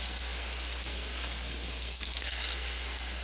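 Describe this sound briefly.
A few faint clicks and crinkles of copper foil tape being handled and fed through a 3D-printed plastic flashlight frame, over a steady low hum.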